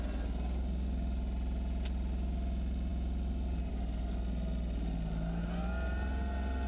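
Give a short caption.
Massey Ferguson 1020 compact tractor's diesel engine running steadily while driving a snowblower.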